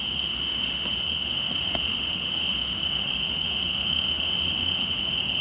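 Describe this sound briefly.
Crickets calling in one steady, unbroken high note over a faint low rumble.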